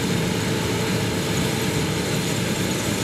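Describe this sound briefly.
Claas Lexion 560 combine harvester running while threshing windrowed grass for seed: a steady machine drone with a constant whine.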